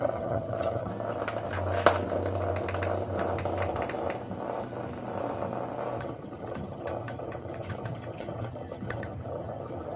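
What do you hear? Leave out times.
Vibrating bug toys, cheap Hexbug Nano knock-offs, buzzing and skittering across the bottom of a plastic laundry basket: a steady motor buzz with a rattling patter of their legs on the plastic. Scattered sharp clicks and knocks come as they bump the basket.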